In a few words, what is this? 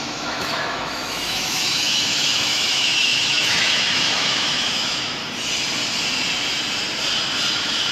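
CNC lathe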